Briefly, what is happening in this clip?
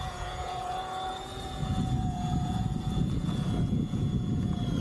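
Flite Ultra eFoil's electric motor and propeller whining at a steady high pitch that wavers slightly as the rider turns.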